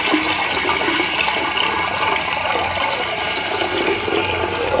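A steady stream of water pouring into a glass jar that holds sugar, filling it toward a litre.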